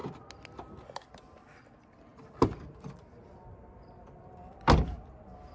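Two heavy thumps about two seconds apart, the second one louder, with lighter clicks and knocks between them.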